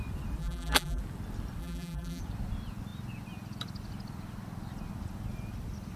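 A golf iron strikes the ball once about half a second in, a single sharp click on a full approach swing. Small birds chirp now and then over a low steady rumble.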